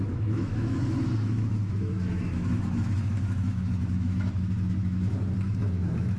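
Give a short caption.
Ford Coyote 5.0 V8 of a Fox Body Mustang Coyote Stock drag car idling steadily, with a loud, even engine note.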